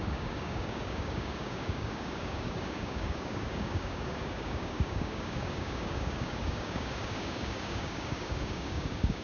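Ocean surf breaking and washing up a sandy beach, a steady rushing, with wind rumbling unevenly on the microphone.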